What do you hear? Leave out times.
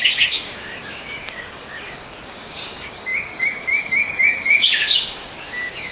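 Small birds chirping and trilling in short, repeated high calls over a faint steady hiss of open air.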